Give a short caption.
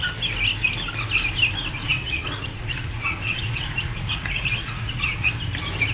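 Many birds chirping in a dense, unbroken chatter over a steady low hum.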